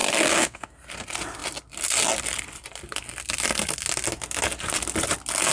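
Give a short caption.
Protective plastic film being peeled off a clear plastic planner cover: several crackling, tearing bursts.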